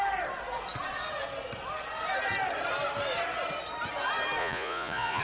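Live basketball game sound from the court: a basketball dribbling on the hardwood floor under a low murmur of many voices in the arena.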